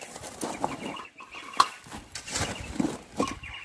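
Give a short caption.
Steel shovel digging into dry, rocky dirt: repeated scrapes and knocks as the blade bites and lifts soil, with birds chattering in the background.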